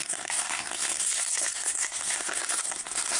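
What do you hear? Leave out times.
Foil wrapper of a Topps baseball jumbo pack crinkling and tearing as it is opened by hand.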